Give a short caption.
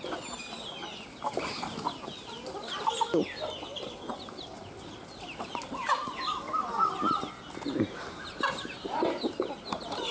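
A flock of chickens, hens and roosters, clucking and calling over one another as they crowd around feed, with bursts of wing flapping.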